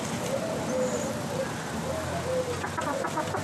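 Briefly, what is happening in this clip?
Chickens in a pen clucking in several quick runs of short clucks, over a soft continuous low call.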